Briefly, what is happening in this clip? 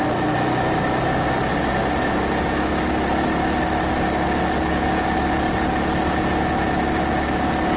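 Go-kart engine running at speed, heard from on board the kart.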